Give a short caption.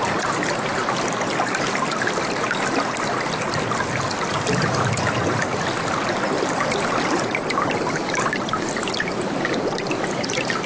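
Steady running water, a small stream trickling and burbling with many small splashy ticks and no change in level.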